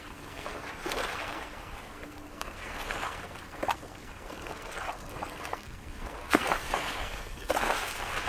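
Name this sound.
sea waves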